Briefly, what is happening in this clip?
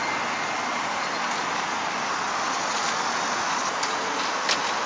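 Steady hum of road traffic.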